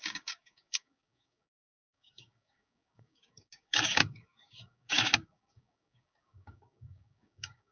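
Handling noise from a DSLR camera being moved by hand: a quick run of small clicks, then two louder, brief scuffing bursts about a second apart, and a few faint ticks.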